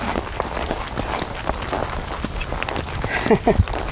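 A horse walking on a dirt and rock trail, its hooves making scattered soft steps and clicks. Near the end come a couple of brief falling sounds.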